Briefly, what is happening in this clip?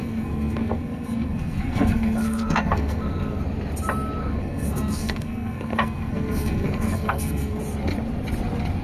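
Diesel engine of an old heavy earthmoving machine running steadily, heard from inside its cab.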